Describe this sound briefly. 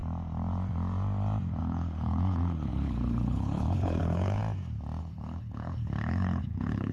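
Honda TRX400EX sport quad's single-cylinder four-stroke engine revving and running as it is ridden hard.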